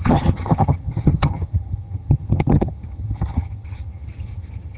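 Handling noise from a smartphone being touched and adjusted by hand: irregular knocks, taps and rubs against the phone, loudest in the first three seconds and fading to a few faint ticks.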